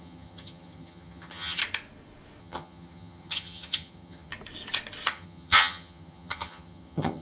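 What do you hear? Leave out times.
Novus J-19 hand staple gun being reloaded.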